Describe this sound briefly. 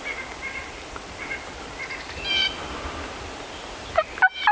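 Wild turkey gobbler gobbling at close range, several times.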